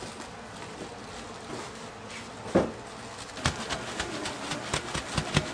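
A single dull thump about two and a half seconds in, then a quick run of sharp knocks, about four or five a second, over steady background noise.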